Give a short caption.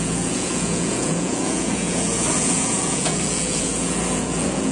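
Sany SY215C hydraulic excavator's diesel engine running steadily, heard from inside the cab, its note shifting a little as the arm and bucket work through mud.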